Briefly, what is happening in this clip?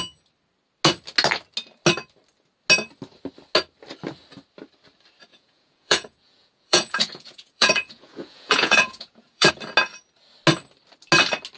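Rock being struck hard over and over.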